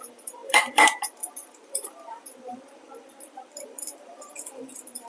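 Stainless steel bowls clinking together twice about half a second in, each with a short ring, followed by faint scattered taps and handling noises as gram flour is tipped into the bowl.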